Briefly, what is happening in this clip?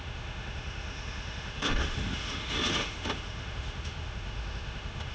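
Motorcycle moving slowly through traffic, its engine and road noise a steady low rumble.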